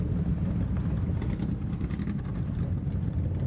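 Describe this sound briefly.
A large group of motorcycles running and riding off one after another.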